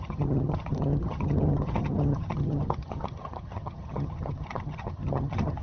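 Hoofbeats of a paint horse moving quickly along a dirt forest trail, a quick run of uneven knocks over a steady low rumble from the rider's movement on the microphone.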